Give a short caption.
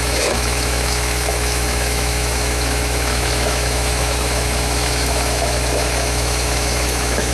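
Small battery-powered motor of a KollerCraft TOM Mr. Cleaner gravel siphon humming steadily underwater as it vacuums debris from aquarium gravel.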